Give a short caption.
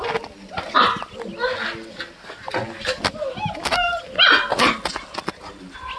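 German Shepherd puppies, five weeks old, whimpering and yipping in short high calls, several sliding down in pitch, among scattered clicks and knocks.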